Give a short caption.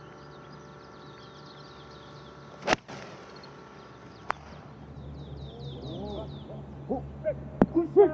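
A golf club strikes the ball on a long fairway approach shot.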